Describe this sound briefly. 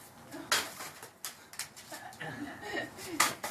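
A hanging papier-mâché piñata being struck repeatedly, about half a dozen sharp whacks at uneven intervals, with laughter between the hits.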